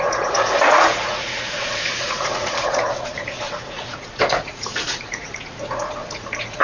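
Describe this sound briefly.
Intermittent rustling and scratching from kittens clambering over a carpet-covered cat scratcher ring, in a handful of short bursts.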